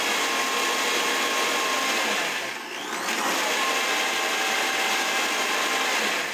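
High-speed blender motor running hard on a thick nut-and-water sauce, just restarted after water was added because the mix was too thick to blend. It dips briefly about two and a half seconds in, rises in pitch as the speed dial is turned back up, then drops away near the end.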